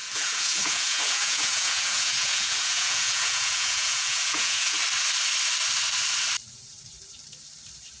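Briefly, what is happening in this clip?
Wooden spatula stirring goat meat in a thick sauce in a wok, with scattered scrapes and taps against the pan.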